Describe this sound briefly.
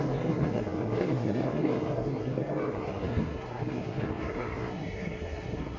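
5300-series train running through a subway tunnel, heard from inside the car: a steady, loud rumble of wheels on rail.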